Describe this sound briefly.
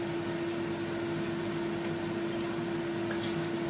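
Steady motor hum with a constant mid-pitched tone over an even background noise.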